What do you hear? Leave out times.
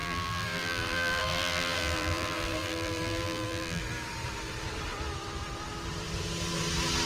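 YXZNRC F09 Black Hawk RC helicopter flying overhead: the whine of its electric motor and rotors, several tones wavering up and down in pitch as the throttle changes.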